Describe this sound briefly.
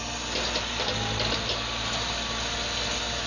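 Diesel engines of a small CAT excavator and farm tractors running steadily, with scattered sharp knocks and clatters.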